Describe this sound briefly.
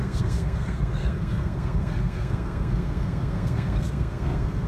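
Steady low rumble of tyre, wind and engine noise heard inside a car cruising at motorway speed.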